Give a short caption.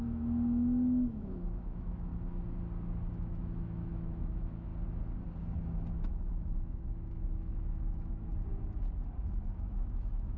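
Car engine and tyre noise heard from inside the cabin while cruising on a highway, a steady low hum.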